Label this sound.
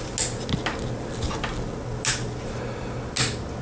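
switch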